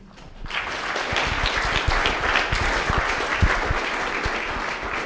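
Audience applause: many people clapping, starting just under a second in after a brief quiet and continuing steadily.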